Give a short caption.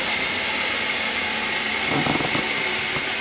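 ILIFE V5S robot vacuum running steadily: an even hiss with a faint high whine, broken by a few sharp clicks and knocks.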